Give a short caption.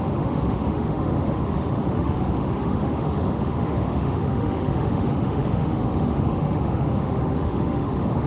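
Steady road and tyre noise with engine hum from a car cruising at highway speed, heard from inside the cabin as an even low rumble.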